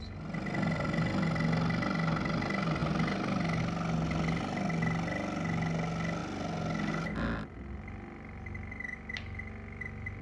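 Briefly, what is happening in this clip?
Scroll saw running and cutting through a pine board along a traced curve: a steady motor hum with the blade's fast reciprocating chatter.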